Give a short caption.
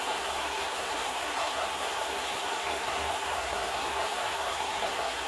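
Steady whirr and hiss of a film projector running.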